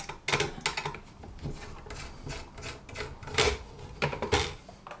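Precision screwdriver turning out the small screws of an iMac graphics card, with irregular scraping and light clicks of metal on metal.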